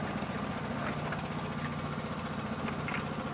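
Engine of a 7 1/4 inch gauge miniature railway locomotive running steadily with a fast, even pulsing beat, and a few light clicks over it.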